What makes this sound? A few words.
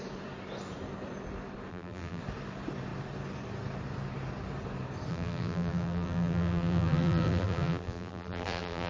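background music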